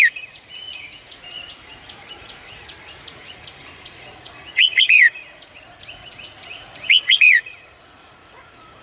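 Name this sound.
bulbul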